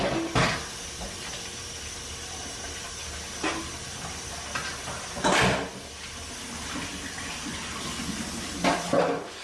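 Beaten eggs sizzling in a hot frying pan, a steady hiss, with a few brief louder knocks.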